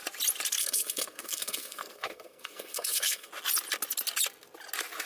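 Packaging rustling and crinkling in irregular bursts as a large statue is lifted out of its box.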